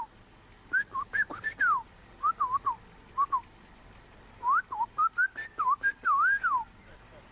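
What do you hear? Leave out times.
Clear whistled notes, each rising and falling in pitch, given in short phrases of two to five notes with pauses between.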